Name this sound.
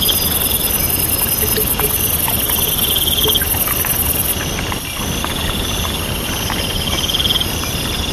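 insects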